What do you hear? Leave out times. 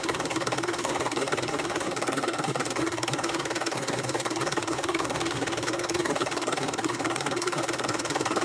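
Electric sewing machine running steadily at speed, stitching through a coiled fabric-wrapped rope to join the coils of a rope bowl.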